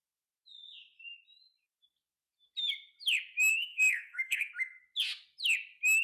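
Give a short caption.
Male greater green leafbird (cucak ijo) singing in several loud bursts of rapid chattering warble, mixed with sharp clicks and separated by short pauses. The last two phrases end in quick trills that slide down in pitch.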